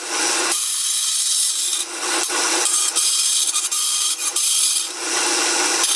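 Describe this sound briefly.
Vertical band saw running, its blade rasping as it cuts a small copper-coloured sheet-metal disc, over a steady motor hum.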